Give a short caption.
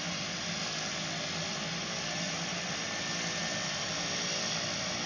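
Cessna 208B Grand Caravan EX's Pratt & Whitney PT6A turboprop starting up.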